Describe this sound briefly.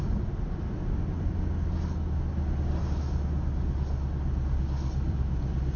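2011 Ford Mustang GT's 5.0-litre V8 through Roush axle-back exhausts, heard from inside the cabin while driving: a low, steady note while cruising.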